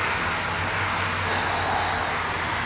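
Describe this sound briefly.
Road traffic.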